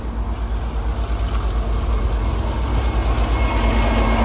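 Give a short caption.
DB 'Ludmilla' heavy diesel locomotive approaching at the head of a freight train.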